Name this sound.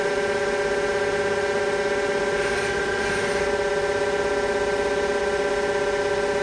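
CNC lathe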